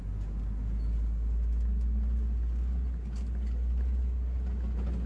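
Safari ride truck driving along, a steady low engine and road rumble with a few light rattles about halfway through.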